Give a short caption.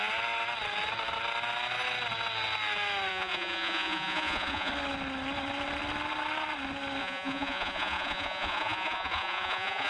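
Middleweight sport motorcycle engine at race speed heard onboard, its pitch repeatedly climbing and dropping through gear changes and corners, with several quick dips, over heavy wind rush.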